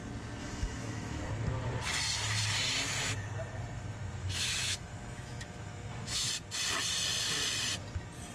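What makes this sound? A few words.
aerosol spray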